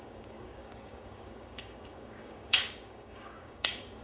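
Handling noise of paracord being worked through a hard plastic hub connector: a faint background with three short, sharp sounds, the loudest about two and a half seconds in.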